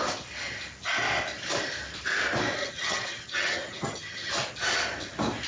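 A woman breathing hard from exertion while holding a plank and rowing her arms: faint, short, breathy puffs in a steady rhythm, about one every half second or so.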